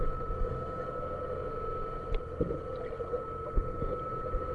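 Underwater sound picked up by a submerged camera: a steady low rumble with a constant mid-pitched hum, and a few faint clicks.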